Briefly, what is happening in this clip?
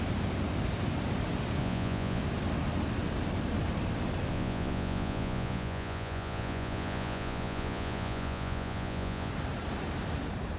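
Steady rushing noise on the deck of a moving ferry, from churning wake water and wind, over a low steady hum.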